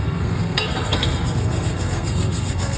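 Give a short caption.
Roasted grain and hot sand rubbing and rattling in a clay sieve-pot as it is shaken over the roasting pot, sifting the sand from the sand-roasted grain.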